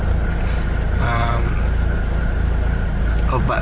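Steady low rumble of a car engine idling, heard from inside the cabin.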